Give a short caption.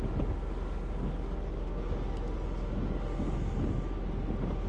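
Steady drone of a car ferry's engines under way, with wind buffeting the microphone in irregular gusts.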